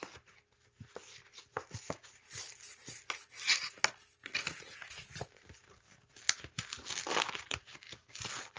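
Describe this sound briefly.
A USPS Priority Mail envelope being torn open by hand: irregular tearing and crinkling of paper, with several sharper rips.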